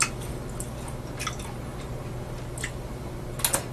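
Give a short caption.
Close-miked chewing of a Lotte White Cookie Pepero biscuit stick.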